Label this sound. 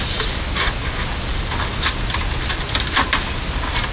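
flue pipe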